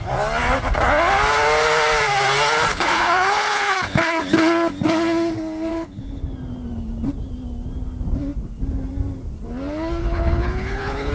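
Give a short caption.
Peugeot 205 rally prototype's engine at racing speed on a dirt rally stage, the revs rising and falling repeatedly through gear changes.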